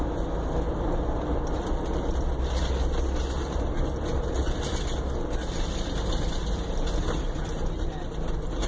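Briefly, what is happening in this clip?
Cabin sound of a Prevost commuter coach on the move: a steady low engine drone and road noise, with light rattles and clicks from the body and fittings.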